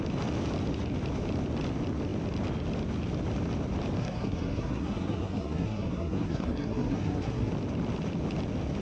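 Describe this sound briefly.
Steady tyre and wind noise of a car driving at speed on a highway.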